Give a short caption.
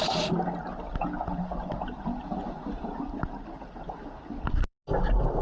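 Scuba diver breathing through a regulator underwater: several short hissing inhalations alternate with longer gurgling rushes of exhaled bubbles.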